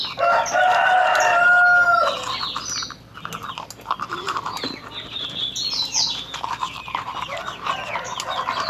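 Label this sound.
rooster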